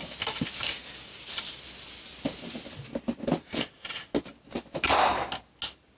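Plastic Lego pieces clicking and tapping as a Lego City jail truck is handled, with scattered light ticks and a louder clatter about four and a half seconds in.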